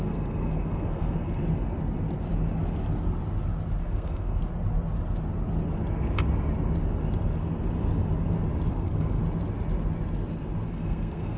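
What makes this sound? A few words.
car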